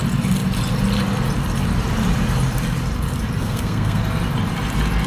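A steady low hum, with no distinct clicks or knocks.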